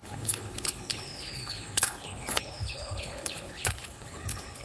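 Small scattered clicks and snaps as the claw-like tips of crab legs are broken off by hand and dropped onto a steel plate. A bird whistles three times, each call falling in pitch.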